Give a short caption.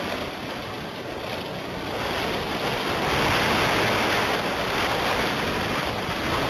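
Wind buffeting the microphone of a camera carried aloft on a kite line.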